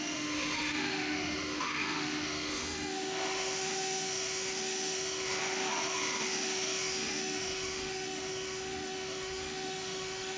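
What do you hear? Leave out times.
Hydraulic lifting unit of a continuous belt fryer running as it moves the belt frame.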